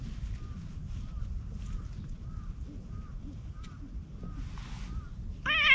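Orange tabby cat meowing once, loudly, near the end: a single wavering call lasting under a second. Before it, only faint short chirps repeating about twice a second over a low rumble.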